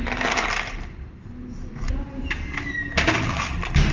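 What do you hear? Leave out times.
Metal coins, mostly 10-ruble pieces, jingling and sliding in a plastic coin tray as it is tipped and shaken. It comes in three bursts.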